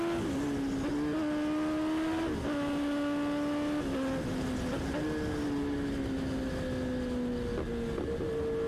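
Kawasaki ZX-10R inline-four engine running loud at high revs while riding, through an exhaust with its dB killer removed. The engine note creeps up and dips briefly several times, then eases down slowly near the end, over wind rush.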